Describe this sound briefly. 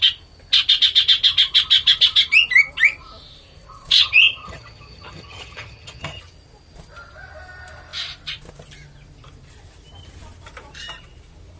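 Common iora (sirtu, cipoh) singing in its cage.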